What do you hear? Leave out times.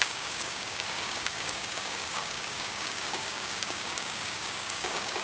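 Steady rain falling on leaves.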